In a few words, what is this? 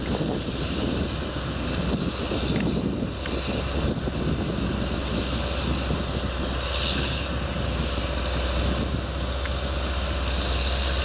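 tractor engine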